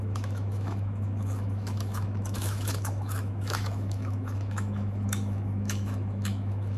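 Biting and chewing a homemade chocolate chip cookie that has baked crunchy rather than soft and chewy: many irregular crisp crunches, over a steady low hum.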